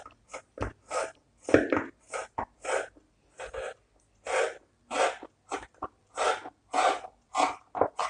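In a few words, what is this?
scissors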